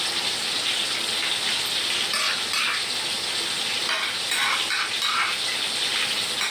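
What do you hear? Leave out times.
A steady sizzling hiss from cooking on a lit gas stove.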